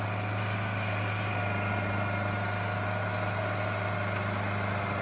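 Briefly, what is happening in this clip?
A machine's engine running steadily at a constant speed.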